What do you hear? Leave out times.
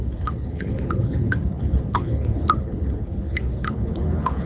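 Footsteps crunching on a loose surface: many short, irregular crunches over a steady low rumble.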